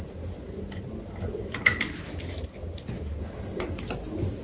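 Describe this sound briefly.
A few faint, scattered clicks of a screwdriver turning out screws from a sewing machine's plastic housing.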